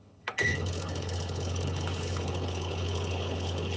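Toshiba microwave oven being started: a click and a short beep about half a second in, then the oven running with a steady low hum.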